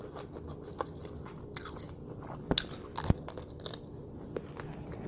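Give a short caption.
Close-up eating sounds of a person eating a seafood boil by hand: wet mouth smacks and chewing of shrimp.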